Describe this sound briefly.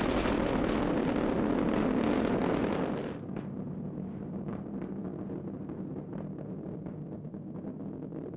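Space Shuttle launch: the main engines and solid rocket boosters at ignition and liftoff, a loud, steady roar.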